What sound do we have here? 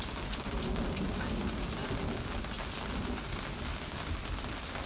Soundscapes > Nature
Light rain with a loud thunderclap